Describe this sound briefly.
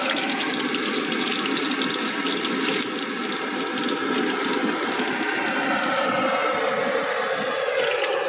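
Fish frying in hot oil in a kadai: a steady sizzle full of fine crackling.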